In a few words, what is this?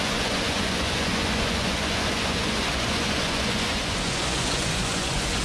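waterfall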